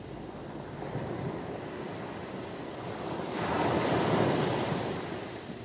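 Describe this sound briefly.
Sea waves breaking and washing up a pebble beach.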